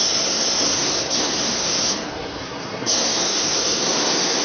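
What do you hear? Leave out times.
Gravity-feed compressed-air spray gun spraying etching primer in repeated passes: a loud hiss that starts and stops with each trigger pull.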